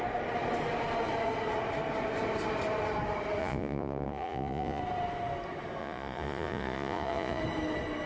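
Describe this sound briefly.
Electric multiple unit of the Bombardier Electrostar family drawing near, growing louder, with several whining traction motor tones sliding slowly down in pitch as it slows.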